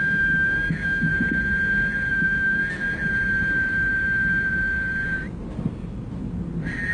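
A steady, high whistling tone held for about five and a half seconds. It breaks off for about a second and a half, then resumes at a slightly higher pitch.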